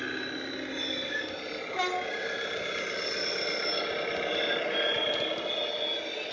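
Sound decoder in a model GWR parcels railcar playing a 1930s German railcar engine sound through its small speaker as the model runs, with its wheels running on the track. The sound grows louder as the model passes close by, and there is a sharp click about two seconds in.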